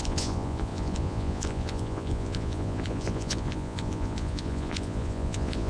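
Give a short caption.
Wood campfire crackling, with irregular sharp pops over a low hiss of burning.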